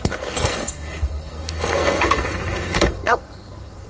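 A door opening and closing: a sharp click just after the start, about a second of rumbling slide later on, then a sharp knock as it shuts.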